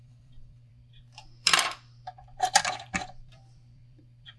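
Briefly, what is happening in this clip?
Small clicks and taps of a fishing rod being turned by hand in a rod-wrapping stand while thread is guided onto the blank.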